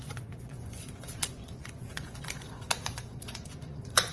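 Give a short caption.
Cash envelope and budget binder being handled on a desk: light rustling and scattered soft clicks.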